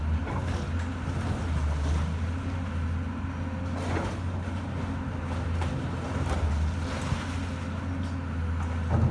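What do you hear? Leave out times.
Kobelco tracked excavator's diesel engine running steadily under load as its arm tears into a brick wall.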